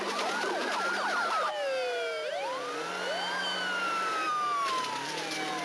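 Several police car sirens wailing over one another, with a fast yelp during the first couple of seconds and slower rising and falling wails after that, over the steady hum of car engines.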